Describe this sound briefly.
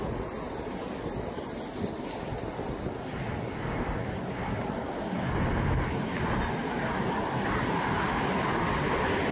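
City street traffic.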